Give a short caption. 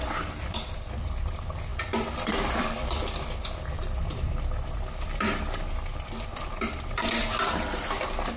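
Steel ladle stirring mutton pieces in an aluminium pressure cooker.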